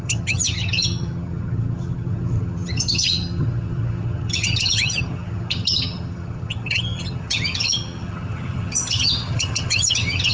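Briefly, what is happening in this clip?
European goldfinches twittering.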